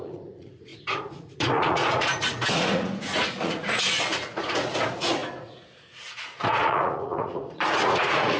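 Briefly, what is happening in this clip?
Scrap metal being pulled out of a van's load: long bursts of clattering and scraping as a corrugated metal sheet, wire and racks are dragged over the pile.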